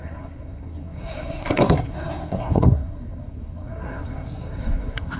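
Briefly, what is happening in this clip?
Water splashing and knocking around a fishing kayak.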